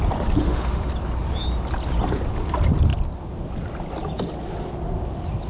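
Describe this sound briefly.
Water lapping and splashing against a fishing kayak, with a few small splashes.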